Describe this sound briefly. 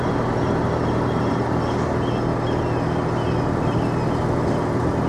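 Steady rumble of idling road-vehicle engines and traffic noise, with no crossing alarm sounding.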